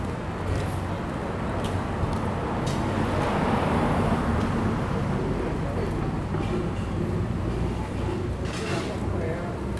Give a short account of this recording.
A small village in the evening, Traffic Sound, Zoom H2n MS +XY